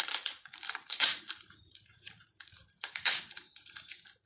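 Clear sticky tape pulled off its roll in short rips as it is wound around a paper-wrapped stem, with the paper crinkling under the hands. The two loudest rips come about one and three seconds in.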